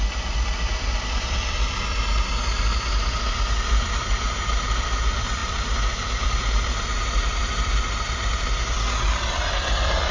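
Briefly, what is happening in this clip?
Car radio turned up on the AM 1240 frequency, playing only static hiss because the AM station is off the air, over a car engine idling low.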